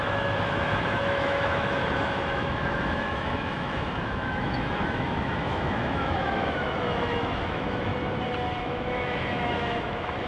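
Caterpillar 994K wheel loader running: a steady heavy diesel rumble with a whine over it that drops slightly in pitch about two-thirds of the way through.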